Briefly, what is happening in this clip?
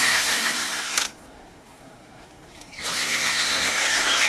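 Cordless drill driving wood screws into a pine 1x4 board.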